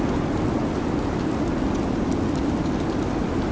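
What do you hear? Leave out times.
Steady winter-storm ambience: an even, rain-like rushing hiss with faint scattered ticks.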